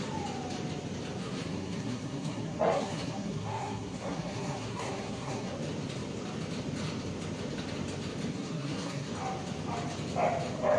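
Dogs in a shelter kennel barking and whining over a steady low hum: a short whine sliding down in pitch near the start, a bark about two and a half seconds in, and a couple more barks near the end. The dog in view is lying still, so the calls come from other kennels.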